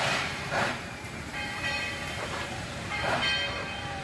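A 1943 Baldwin coal-fired steam locomotive working slowly, its exhaust chuffing out in short hissing bursts, several in a few seconds. The loudest burst comes just after the start.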